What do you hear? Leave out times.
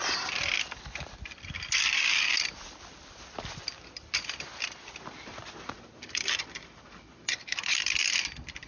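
Via ferrata climbing gear, metal carabiners clinking and scraping, with footsteps on loose limestone rock.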